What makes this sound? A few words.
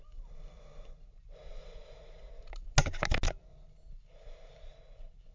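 breathing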